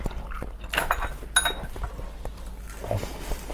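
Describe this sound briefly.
Close-miked mukbang eating sounds: a man chewing mouthfuls of malatang and pork, with many small wet clicks and crackles.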